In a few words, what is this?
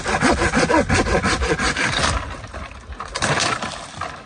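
hand saw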